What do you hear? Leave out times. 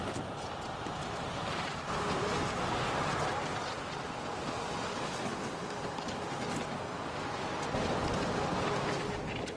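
Snowmaking machine (snow gun) running: a steady, loud hiss of spray, with a faint steady hum that comes and goes.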